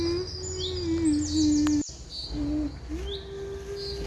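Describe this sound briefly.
Small birds chirping and trilling again and again.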